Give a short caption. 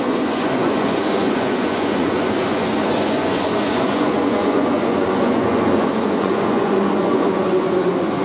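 Keihan electric train running through its braking.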